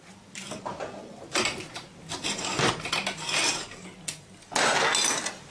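A spanner and steel steering-box parts clinking and knocking against each other as the steering box of a Land Rover Series One is stripped down in a bench vise, with irregular clicks throughout and several sharp metal knocks in the second half.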